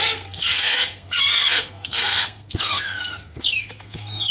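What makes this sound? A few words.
otter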